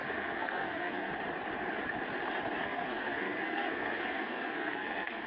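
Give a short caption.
Landslide sliding into the sea: a loud, steady rushing of churning water and moving earth and debris.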